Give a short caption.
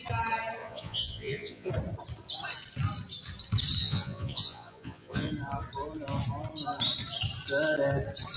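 Basketballs bouncing on a hardwood gym floor, several short thuds in irregular succession, with indistinct voices in the background.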